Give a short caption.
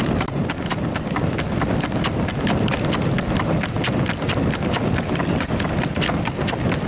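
Wood fire crackling under a grill of roasting freshwater mussels: rapid, irregular sharp pops and cracks over a low rush of flame.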